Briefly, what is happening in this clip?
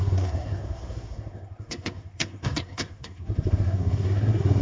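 Kawasaki Mule utility vehicle's engine running under way, heard from its cab.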